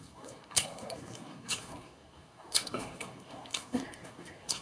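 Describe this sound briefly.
Close-miked eating of rice and curry by hand: wet chewing and lip smacking with irregular sharp wet clicks, and fingers squishing through rice and curry.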